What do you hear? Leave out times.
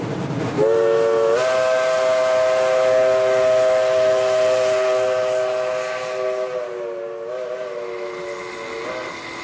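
Lima-built Shay geared steam locomotives.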